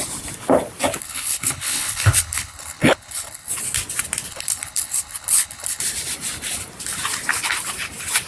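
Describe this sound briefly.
Close-up handling noise of leather being folded, pressed and rubbed by hands around a feather fan's handle. Irregular small scuffs, rubs and taps.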